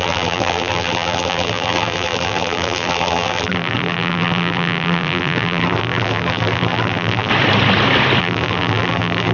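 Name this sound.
stream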